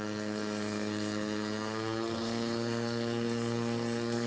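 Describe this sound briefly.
Portable fire pump engine running hard, driving water through the hoses to the jets.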